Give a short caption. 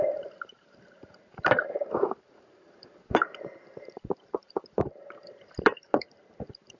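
Underwater sound from a camera held among kelp: irregular sharp clicks and patches of gurgling bubbles.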